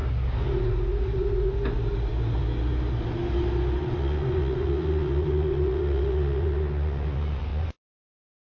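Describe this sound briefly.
Heavy-duty tow truck driving down the road while towing a log truck on its underlift: a steady low rumble of engine and tyres on the road, with a droning tone that drifts slightly up and down in pitch.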